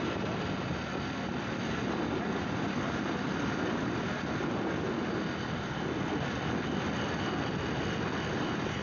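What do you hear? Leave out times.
Motorbike on the move: steady engine and road noise under wind rushing over the phone's microphone.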